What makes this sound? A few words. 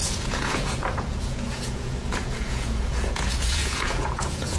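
paper pages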